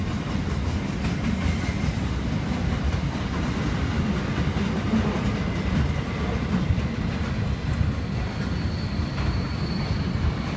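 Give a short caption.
Diesel freight locomotive passing close by.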